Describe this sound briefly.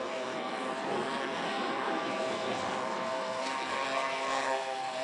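Radio-controlled racing speedboat's engine running at speed as the boat skims across the water, a steady buzzing note whose pitch shifts up and down a couple of times.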